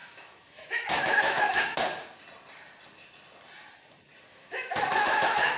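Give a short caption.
Gloved punches landing on a hanging heavy bag in quick flurries of several blows.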